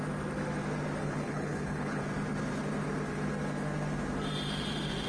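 Steady low hum and room noise with no voices. A faint high-pitched tone comes in about four and a half seconds in and lasts about a second and a half.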